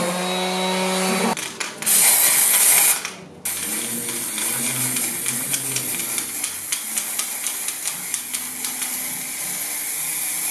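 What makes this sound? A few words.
orbital sander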